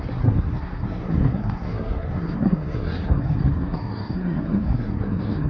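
Wind buffeting the microphone in a low, steady rumble, under the faint rubbing of a microfiber towel being wiped over a car's waxed rear glass. A brief high squeak about four seconds in.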